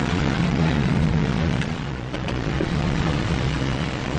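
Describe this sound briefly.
Wind and sea noise rushing around a sailing catamaran's cockpit in strong wind.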